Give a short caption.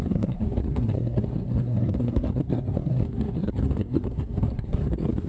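1997 Mazda Miata's 1.8-litre four-cylinder engine running hard at track speed, heard from inside the open-top cockpit over a heavy rush of wind and road noise. The engine note shifts up and down with throttle and gears early on.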